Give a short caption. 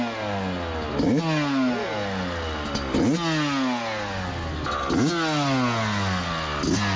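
2021 Yamaha YZ125 single-cylinder two-stroke engine, new and being run in, revved on its stand.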